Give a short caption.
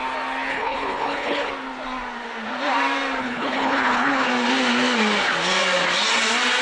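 Ford Fiesta S2000 rally car's 2.0-litre naturally aspirated four-cylinder engine revving hard as the car approaches and passes. Its pitch climbs and drops again and again with gear changes and lifts, and the sound grows louder to a peak as the car goes by.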